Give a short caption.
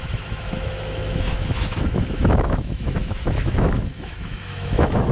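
Kubota KX080-4 midi excavator working: its diesel engine runs under hydraulic load as the boom moves and the upper structure slews, with irregular knocks throughout.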